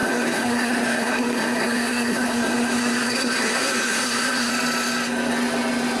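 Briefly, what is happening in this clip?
Bandsaw running steadily, its motor humming under the hiss of the blade cutting wood.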